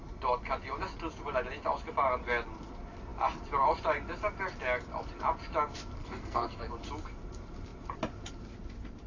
28.10.2008 20:00 ICE Köln -> Berlin